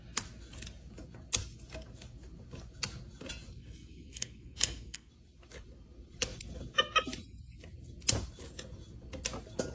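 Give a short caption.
Fresh green beans being snapped by hand.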